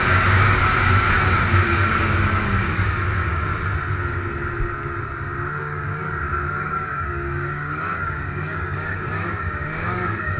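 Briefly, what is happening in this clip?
Snowmobile engine running under way.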